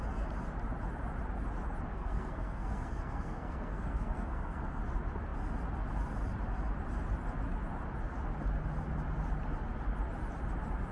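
Steady outdoor background noise: a constant low rumble and hiss with no distinct events. A brief low hum comes in about three quarters of the way through.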